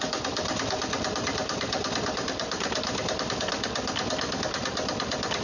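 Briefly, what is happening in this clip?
A 1973 Yugoslav-built tractor's engine idling, its exhaust puffing in a rapid, even beat. A balloon fitted over the vertical exhaust pipe is being blown up by the exhaust.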